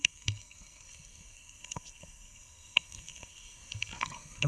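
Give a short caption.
Sea water sloshing and gurgling around a camera bobbing at the surface, dipping under and back out.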